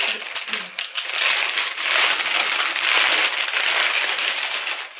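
Clear plastic packaging bag crinkling and rustling as hands work it open, a continuous crackle that is loudest in the middle.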